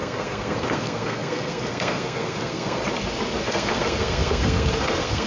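Hard plastic wheels of a child's ride-on toy truck rumbling over asphalt as it is pushed along, with a few sharp clicks. Wind buffets the microphone with a low rumble over the last second or so.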